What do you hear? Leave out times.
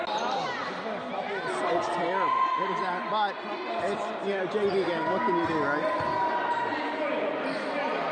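A basketball bouncing on a hardwood gym floor during a game, heard under ongoing voices of players and spectators in a large, echoing gym.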